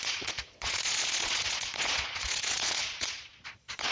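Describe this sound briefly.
Fireworks going off.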